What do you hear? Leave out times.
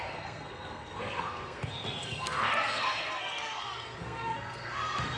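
Din of a busy indoor volleyball tournament hall: many overlapping shouts and chatter from players and spectators, with repeated thuds of volleyballs being struck and bouncing on the courts.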